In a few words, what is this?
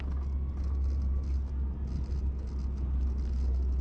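dog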